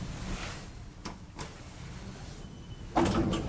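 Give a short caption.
A 1982 Schindler traction elevator car in travel, with the up arrow lit: a loud, steady, noisy ride sound with scattered clicks.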